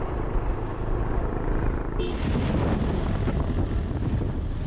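Motorcycle running along the road with wind rushing over the microphone, a steady low rumble that changes abruptly about two seconds in.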